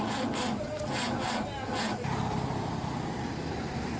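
About two seconds of quick, uneven rasping scrapes, roughly three or four a second, then a steady low road rumble of passing traffic.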